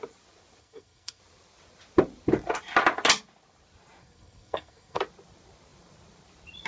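Scattered knocks and clicks of hands handling a valve radio's wooden cabinet while a fitted part is nudged into straight alignment: a quick run of several knocks about two to three seconds in, then a few single clicks.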